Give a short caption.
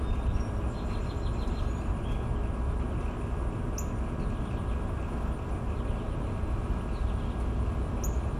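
Outdoor ambience: a steady low rumble, with short high bird chirps and quick trilled calls scattered through it.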